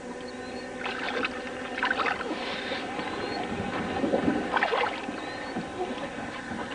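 A boat's motor humming steadily, with short splashing and knocking noises as a crappie is landed.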